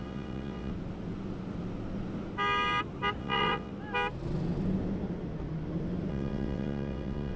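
A vehicle horn toots four times in quick succession about two and a half seconds in, in a long-short-long-short pattern. Under it a pickup truck's engine runs steadily as it pulls through soft sand, and the engine note grows louder just after the honks.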